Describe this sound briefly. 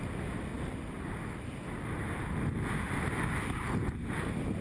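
Wind buffeting a GoPro's microphone, with skis running over packed groomed snow during a fast descent.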